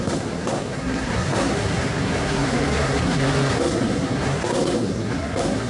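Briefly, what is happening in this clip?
Strings of firecrackers going off.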